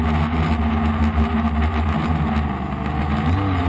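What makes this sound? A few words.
quadcopter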